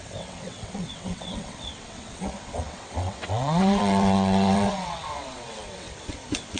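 Rooster crowing once, about three seconds in: a long call that rises, holds, then falls away. A few short low clucks come before it, and two sharp clicks near the end.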